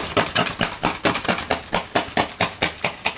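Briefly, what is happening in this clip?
Knife blade sawing through packing tape on a cardboard box.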